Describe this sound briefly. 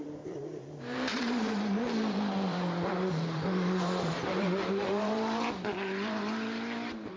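Lancia Delta Integrale hill-climb race car accelerating hard, its engine revving up and dropping back again and again as it shifts through the gears.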